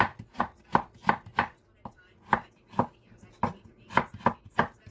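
Kitchen knife chopping pineapple into small cubes on a wooden cutting board: a quick, even run of knife strikes against the board, about three a second, with a brief pause about two seconds in.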